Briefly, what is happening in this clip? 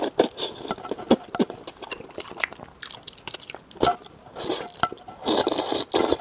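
Close-miked eating sounds: wet chewing and lip-smacking of braised fish, thick with sharp clicks, now and then with chopsticks clinking against a metal bowl.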